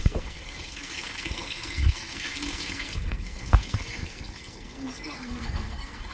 Salkeld Rd, Langwathby, Penrith, UK - Water Running through Drain, Crows in the Background
A short recording of water running through an underground drain in Langwathby after heavy rainfall. Recorded using the internal microphones of the Zoom h1. The sound of voices and crows can also be heard.
England, United Kingdom